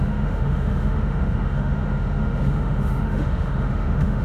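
Idling car engine: a steady low rumble that stays the same throughout.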